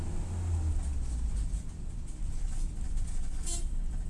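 Steady low engine and road drone inside the cabin of a Toyota Coaster LPG minibus as it gathers speed from about 20 to 24 km/h, with one brief sharp click about three and a half seconds in.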